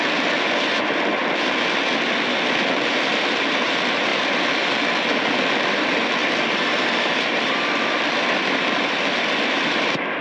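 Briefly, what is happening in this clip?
Shortwave static from a Tecsun PL-880 radio scanning through empty frequencies: a loud, steady hiss with a few faint short whistles.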